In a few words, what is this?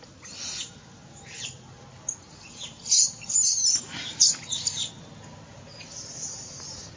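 animal calls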